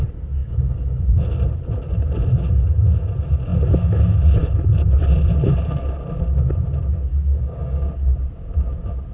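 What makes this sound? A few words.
wind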